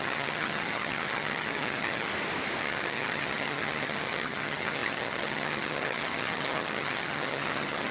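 Fast river water rushing over rocks, a steady, loud, unbroken rush.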